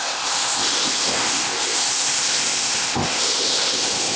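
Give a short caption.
Two 1860s narrow-gauge steam tank engines hissing steam.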